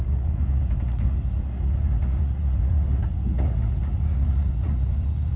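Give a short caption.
Hummer H3 engine running at crawling speed as the truck creeps down a rock ledge: a steady low rumble with a few faint knocks.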